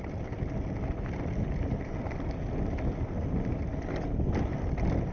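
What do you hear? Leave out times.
Mountain bike rolling fast downhill on a rough dirt and gravel track: tyre noise crunching over the loose surface with constant small rattles and knocks from the bike, and wind buffeting the microphone.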